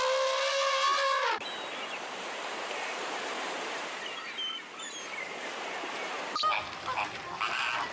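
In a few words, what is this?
goose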